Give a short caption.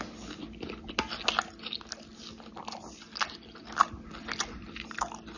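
Close-up chewing and lip smacking on a mouthful of burger: irregular wet clicks and smacks.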